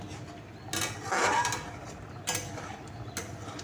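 Metal spatula scraping and knocking against a metal kadhai while stirring curry gravy: a longer scrape about a second in, then two short knocks.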